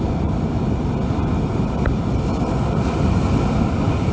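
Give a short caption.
Surf breaking and washing up the beach, with wind buffeting the microphone in a steady low rumble.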